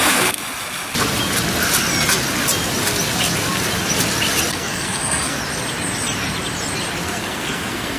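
Outdoor city-park ambience: a steady wash of distant traffic and background voices. The hiss of a fountain jet splashing into its basin is heard only at the very start, and a faint high bird call comes in around the middle.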